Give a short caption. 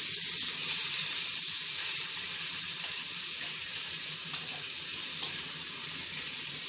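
Frog meat sizzling in hot oil as it is stir-fried until golden brown: a steady, dense hiss.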